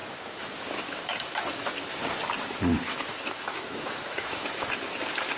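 A person chewing a mouthful of food, heard as faint, scattered small mouth clicks, with a short closed-mouth 'mm' of approval about halfway through.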